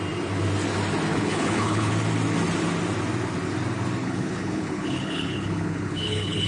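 SMD hot air rework station blowing, a steady rushing hiss over a low hum, as it is used to heat and lift an audio IC off a phone motherboard. A thin high whine comes in near the end.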